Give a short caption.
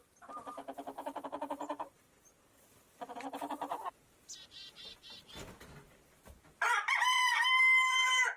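Chickens calling: hens cluck and give two loud drawn-out squawks.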